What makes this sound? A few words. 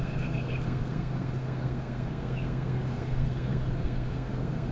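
machine hum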